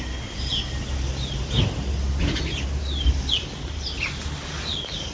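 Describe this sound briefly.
Small songbirds chirping faintly in short, high notes scattered throughout, over a low rumble.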